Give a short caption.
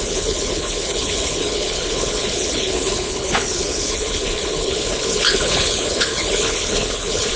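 Mutton cooking in its masala gravy, sizzling steadily in a metal pot over a wood-fired chulha.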